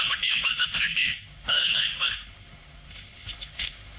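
A person's voice speaking film dialogue in two short phrases, thin and tinny with little low end. A few faint clicks follow near the end.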